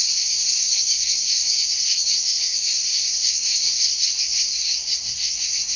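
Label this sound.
insects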